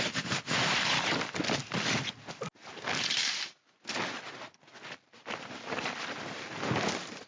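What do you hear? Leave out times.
Loud rustling and crumpling of tent canvas being pulled out of its bag and spread on the ground.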